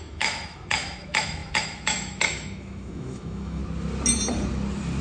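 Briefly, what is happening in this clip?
Hammer striking a steel rod driven into the outlet hole at the base of a wood-press (chekku) oil mill.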